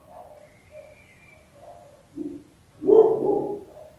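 A dog vocalising: a few faint sounds, then a louder pitched call lasting just under a second near the end.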